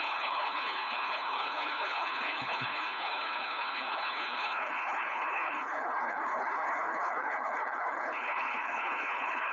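Tecsun PL-330 radio's speaker hissing with static on 660 kHz medium wave in lower-sideband mode, searching for a weak distant station. The hiss goes duller in two steps about four and a half and five and a half seconds in, then brighter again a couple of seconds later, as the bandwidth filter is stepped.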